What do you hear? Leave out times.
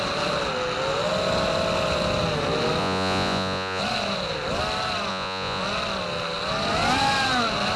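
Brushless motors and props of a 5-inch FPV racing quadcopter (Racerstar BR2307S 2500KV motors spinning DalProp T5045C props) whining in flight, the pitch swooping up and down again and again as the throttle is punched and chopped through turns. A steady high whistle runs underneath.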